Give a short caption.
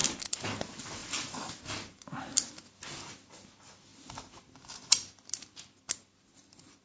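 Small plastic Lego pieces clicking, rattling and scraping against each other and a wooden tabletop as they are handled and pressed together, in irregular bursts of sharp clicks.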